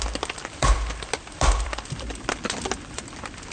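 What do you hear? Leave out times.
Wooden stake being pounded into the ground with a short log.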